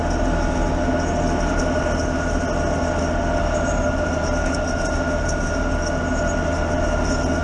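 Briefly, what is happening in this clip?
Tractor driving while towing a loaded silage dump trailer, heard from on the tractor.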